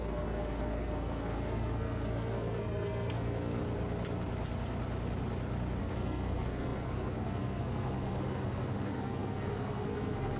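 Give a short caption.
Semi-truck diesel engine heard from inside the cab as the truck slows and is downshifted, the engine note stepping in pitch between gears.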